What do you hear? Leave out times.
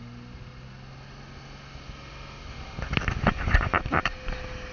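Unimog 404's petrol straight-six engine running as the truck drives along a lane, with tyre and wind noise.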